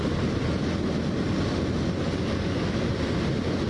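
A motorcycle cruising at a steady speed: an even rush of wind noise over the running engine, with no change in throttle.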